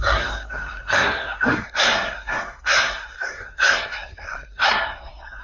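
A man panting hard, with quick, heavy breaths in and out, about two a second. The fading tail of a loud thud comes right at the start.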